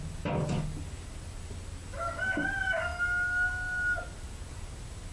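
A rooster crowing once, starting about two seconds in with short broken notes and ending in one long held note. A sharp knock comes about half a second in.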